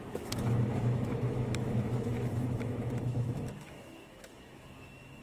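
A heavy truck's engine droning steadily alongside a moving car, loud for about three seconds and then falling away to road noise, with a few light clicks.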